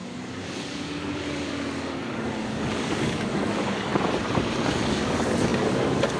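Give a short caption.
Engines of 4x4 SUVs on a dirt off-road course, running and revving, their pitch rising and falling with the throttle as they climb and crawl.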